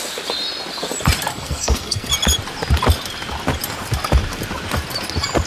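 Horse hooves clip-clopping at a walk, turning to heavier, irregular thuds about a second in as the horse steps onto wooden bridge planks.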